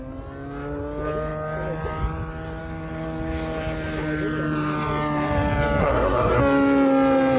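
Cassutt 3 m RC racer's EME 60cc single-cylinder two-stroke petrol engine with a canister muffler, driving a 22x10 propeller, droning in flight. It grows steadily louder as the plane closes in, its pitch easing down slightly in the last few seconds as it passes.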